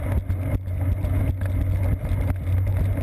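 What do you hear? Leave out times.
Steady low rumble of a bicycle rolling over wet pavement, picked up by a seat-post-mounted GoPro: tyre and frame vibration carried through the mount, muffled by the camera's waterproof housing.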